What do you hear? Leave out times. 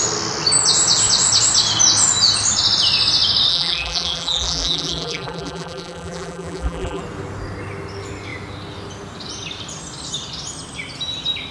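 Beaten eggs sizzling in a generous layer of hot oil in a frying pan as a spatula pushes them around.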